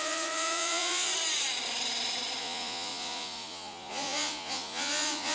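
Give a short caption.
Nitro Kyosho DRX radio-controlled rally car's small two-stroke glow engine, revving up and down with the throttle as the car is driven hard, its high, buzzy pitch rising and falling.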